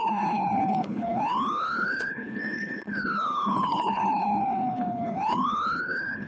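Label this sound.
ambulance siren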